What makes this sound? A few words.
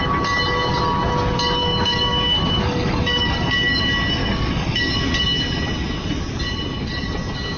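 steam locomotive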